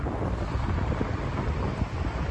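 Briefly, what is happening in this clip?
Wind buffeting the microphone with a low rumble, over road traffic passing at an intersection.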